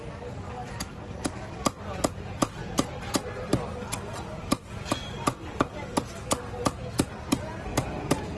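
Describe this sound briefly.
Cleaver chopping crispy fried pork on a thick round wooden chopping block.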